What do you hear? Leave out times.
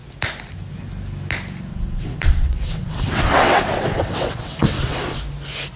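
A masseuse's hands slapping and tapping a client's head and shoulders during a head massage.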